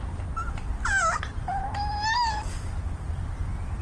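Bulldog puppy whimpering: a short high whine about a second in, a longer whine that rises slightly at its end, and a brief third whine near the end.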